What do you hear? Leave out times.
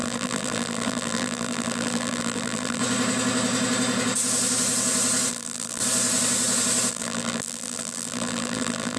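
Air compressor motor running with a steady low hum, while a gravity-feed air spray gun hisses as it sprays paint in three bursts.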